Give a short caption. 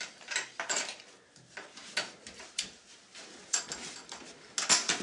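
Poker chips clattering and clicking together as they are picked up and piled.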